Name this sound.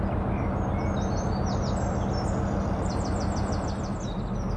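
boat engine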